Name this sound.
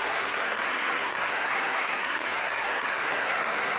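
applause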